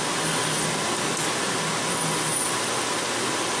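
Steady room tone between spoken passages: an even hiss with a faint low hum.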